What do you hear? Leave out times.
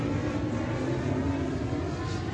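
Race car engines running hard on track, with several cars going past and their engine pitch rising and falling.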